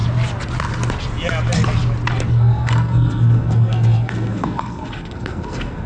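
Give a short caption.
Pickleball paddles striking hard plastic balls: sharp pops at irregular intervals, from more than one court, with indistinct voices.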